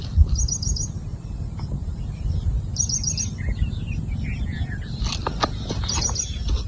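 Small birds chirping: quick runs of four or five high chirps, repeated about every two and a half seconds, over a faint steady low rumble.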